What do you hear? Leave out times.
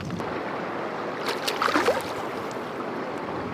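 River water running steadily.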